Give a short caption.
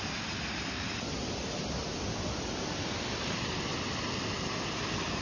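Waterfall on the Kwisa river rushing steadily over a stone weir, a dense, even roar of falling water.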